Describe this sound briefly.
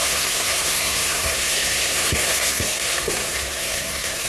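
Red onions in hot oil sizzling in a stainless steel pot as dry white rice is poured in and stirred, toasting the rice in the oil.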